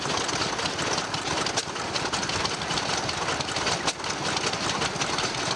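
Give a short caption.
Vintage single-cylinder stationary engine with twin flywheels running steadily, with an even mechanical beat throughout.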